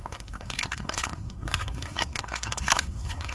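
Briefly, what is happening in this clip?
Thin plastic packaging bag crinkling and rustling as it is handled and worked open by hand, a run of many irregular crackles.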